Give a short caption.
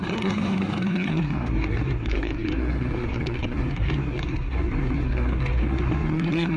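Off-road vehicle engine running as it is ridden along a trail.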